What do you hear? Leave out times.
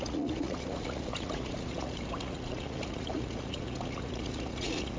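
Hot oil bubbling and sizzling steadily in an electric deep fryer around a batter-coated block of instant ramen.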